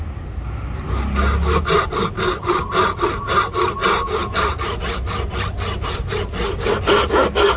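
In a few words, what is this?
hand saw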